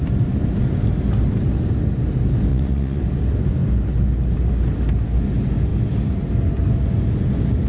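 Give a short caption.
Steady low rumble of jet engine and airflow noise inside the passenger cabin of an Embraer 190 airliner in flight, with a faint steady whine running through it.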